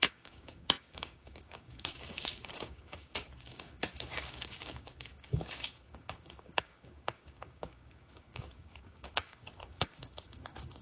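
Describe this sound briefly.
Thin plastic shrink-wrap being peeled and torn off a plastic toy capsule ball, crinkling and crackling in many small bursts.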